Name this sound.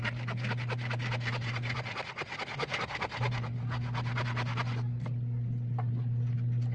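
hand saw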